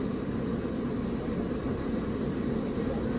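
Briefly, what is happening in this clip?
Steady low rumble of a moving road vehicle.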